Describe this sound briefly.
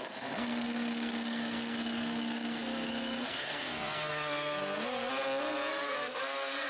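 Two-stroke drag-racing motorcycles at full throttle down the strip: high engine notes climb steeply and drop back at each upshift, several times over.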